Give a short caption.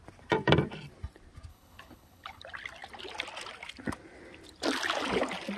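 Canoe paddling: water splashing and trickling off a wooden paddle as it is stroked and lifted.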